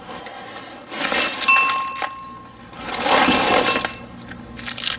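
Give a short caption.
Paper rustling and tearing in several short bursts as an envelope is torn open and a sheet is pulled out and unfolded.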